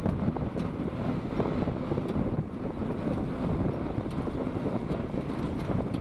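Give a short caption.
Steady rush of wind on the microphone of a moving vehicle, over the engine and road noise of driving along a road.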